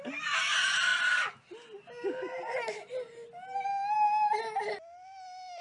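High-pitched, wavering crying-like calls with a loud shrill squeal about half a second in and a long held cry in the middle; after a cut near the end, a pit bull-type dog whines.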